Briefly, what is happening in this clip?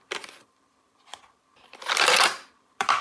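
Plastic toy pieces and packaging being handled during an unboxing.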